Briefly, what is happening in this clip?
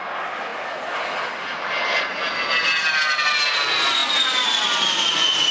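Fairchild A-10C Thunderbolt II's twin General Electric TF34 turbofans growing louder as the jet passes low overhead.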